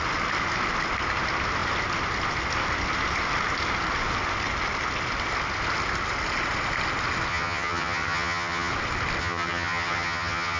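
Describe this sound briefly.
Steady hiss of heavy rain during a storm.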